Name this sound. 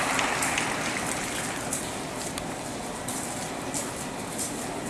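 crowd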